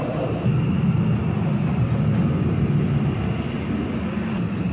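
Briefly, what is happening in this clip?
Steady low roar of a gas stove burner flame under an aluminium chai pot.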